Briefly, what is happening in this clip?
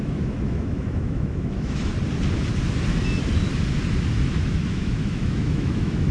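Wind buffeting the microphone over the wash of ocean surf.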